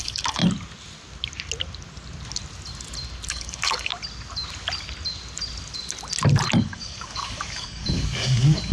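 Canoe paddle strokes on calm water: splashes and drips with short knocks, one about half a second in and the loudest pair about six and a half seconds in. A bird repeats short high notes in the background.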